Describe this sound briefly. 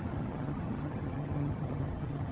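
City road traffic: cars passing with a steady low engine hum and tyre noise.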